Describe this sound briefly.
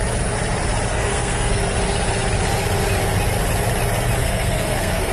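A steady low mechanical hum under an even background hiss, unchanging throughout.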